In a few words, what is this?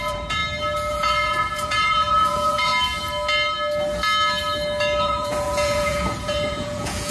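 locomotive bell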